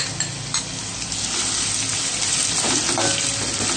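Chopped onion hitting hot oil in an aluminium pot and sizzling as it fries, with a few clicks as the pieces drop in during the first second. About three seconds in, a metal spoon knocks against the pot with a short ring as the onion is stirred.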